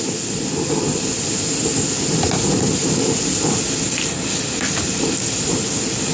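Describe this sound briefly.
Pot of water at a rolling boil with raw chicken pieces blanching in it, bubbling steadily. Now and then a short sharp click of metal tongs against the pot.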